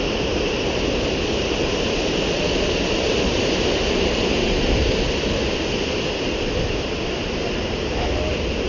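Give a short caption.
Waterfall rushing, a steady roar of falling water that grows gradually louder as it draws nearer.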